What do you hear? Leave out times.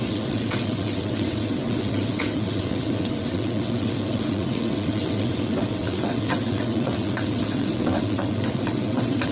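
Chopped garlic and shallots sizzling in hot oil in a nonstick wok, stirred with a spatula that scrapes and taps against the pan.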